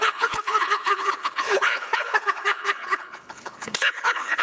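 Several men laughing hard together, with one sharp slap about half a second in from a high five.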